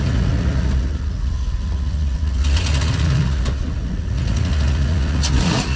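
Motorhome's fuel-injected engine revved up from idle about three times and dropping back, heard from inside the cab. It picks up with no hesitation, a sign that the newly replaced fuel pump and sending unit are delivering fuel properly.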